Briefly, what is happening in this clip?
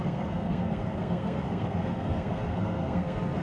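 Diesel locomotive engine running steadily, a continuous low drone.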